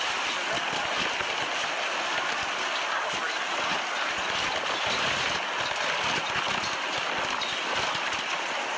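Tornado wind with driving rain: a loud, steady, dense hiss full of fine crackling patter.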